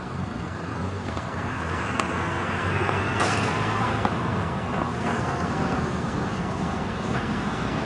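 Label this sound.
background noise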